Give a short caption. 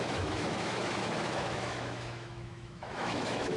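Pool water splashing and sloshing as a dog swims through it.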